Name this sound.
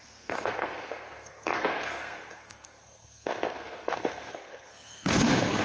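bangs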